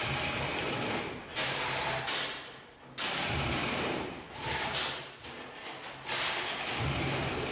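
Chain hoists lifting a boat hull off its mould, running in repeated bursts of a second or so with a low hum under a rattling hiss.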